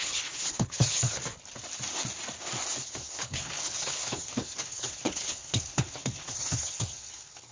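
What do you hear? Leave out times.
Hammer knocking and scraping at a soft, crumbling sand-and-cement stucco scratch coat over metal lath, breaking it loose.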